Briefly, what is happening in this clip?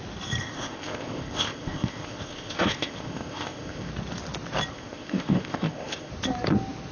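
Scattered light clicks and soft knocks from hands handling small objects, about seven at irregular intervals.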